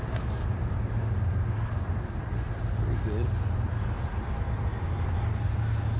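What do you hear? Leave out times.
A hooked catfish splashing at the surface in several short bursts.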